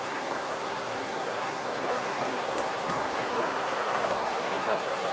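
Steady murmur of a large outdoor crowd talking at a distance, blended into an even wash of noise with no single voice standing out.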